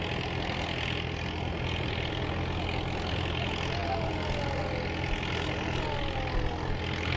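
Farmall tractor engine running steadily under load while pulling a weight-transfer sled, a low even drone that grows slightly louder toward the end.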